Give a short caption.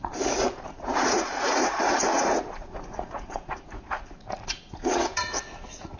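Noodles being slurped from a bowl of soup in several long noisy draws.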